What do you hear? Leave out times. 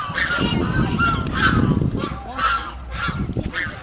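A flock of white domestic geese honking continuously.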